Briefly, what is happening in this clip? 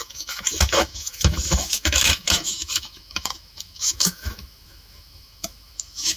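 Kraft cardstock being handled.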